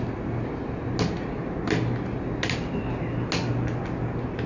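A string of sharp, irregular plastic clicks, five loud ones and a few fainter, as fingers pry the battery cable connector of a Dell Precision 5510 laptop out of its socket on the motherboard.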